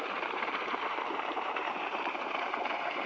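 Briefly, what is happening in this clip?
Steady rush of running water.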